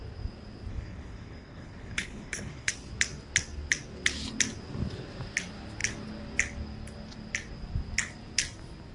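A run of about fifteen short, sharp clicks, two or three a second, starting about two and a half seconds in and stopping near the end, over a faint steady high-pitched whine.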